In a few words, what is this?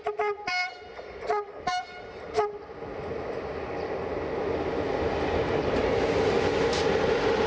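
locomotive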